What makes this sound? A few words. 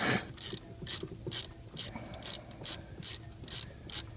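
ratchet wrench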